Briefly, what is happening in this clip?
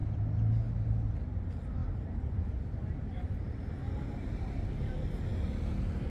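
Road traffic on a city street, cars passing in a steady low rumble, with indistinct voices of people nearby.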